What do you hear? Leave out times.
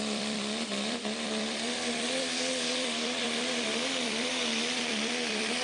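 Turbocharged Pro Stock Diesel 4x4 pulling truck at full throttle dragging a pulling sled.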